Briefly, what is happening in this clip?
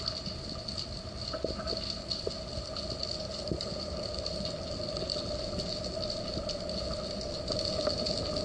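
Underwater ambience heard through a waterproof camera housing: a steady faint hum with scattered, irregular sharp clicks and crackles.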